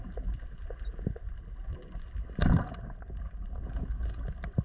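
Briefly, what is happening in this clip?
Muffled underwater sound picked up by a camera below the surface.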